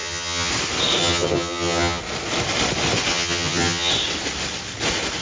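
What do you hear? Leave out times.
Thin plastic bag crinkling and rustling as it is shaken and tipped, with loose red pepper flakes pattering into a plastic container.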